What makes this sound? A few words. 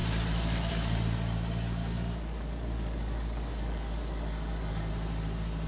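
vehicle engine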